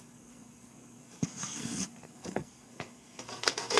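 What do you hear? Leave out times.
Cardboard box being handled and scraped.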